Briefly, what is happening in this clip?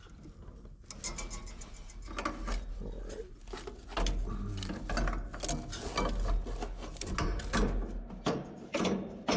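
Hand wrench clicking and clattering against the brass thermostatic expansion valve as its new power head is tightened on, in uneven runs of sharp metallic clicks.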